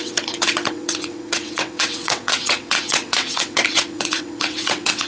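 A deck of oracle cards being shuffled by hand: a quick run of soft card slaps and riffles, about five a second, getting louder about one and a half seconds in.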